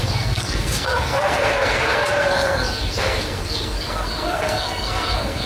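Chickens calling: one drawn-out call of about two seconds starting about half a second in, then fainter calls.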